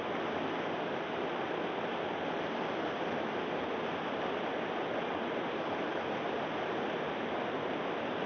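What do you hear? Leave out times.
River rapids rushing over and between boulders: a loud, steady roar of white water.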